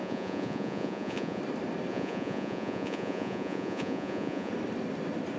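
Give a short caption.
Steady cabin noise inside a jet airliner on its landing approach: engine and airflow making a low, even rumble that does not change, with a few faint clicks.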